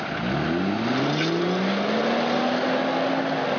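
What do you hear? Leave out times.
Off-road 4x4 engines revving hard while driving through mud, the engine note rising and falling with the throttle. The sound changes abruptly a few times as one vehicle gives way to another.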